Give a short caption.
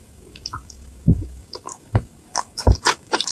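Close-miked eating sounds: crunchy bites and wet chewing of rice wrapped in seasoned laver and green onion kimchi, the crackles coming in dense clusters.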